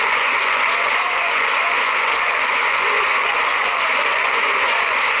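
A crowd applauding steadily, with a few faint voices among the clapping.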